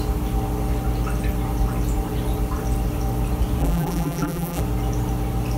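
Aquarium air bubbler: a steady low hum under a continual patter of small drip-like pops as the stream of air bubbles breaks the water surface.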